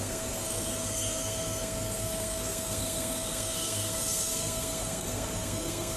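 Twin-spindle CNC PCB drilling and routing machine running: a steady high spindle whine over the hiss of its dust extraction, with a second whine that rises in pitch near the end.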